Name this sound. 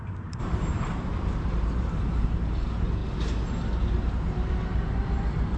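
vehicle engine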